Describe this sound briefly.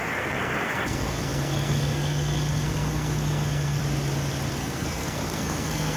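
Steady rain and water noise on a flooded street, with vehicle engines running at a low hum as trucks and cars move through the floodwater.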